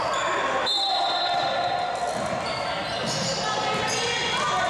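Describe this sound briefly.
Basketball game sounds in a gym hall: indistinct voices and shouts of players and onlookers, a basketball bouncing on the hardwood floor, and a few brief high-pitched squeaks.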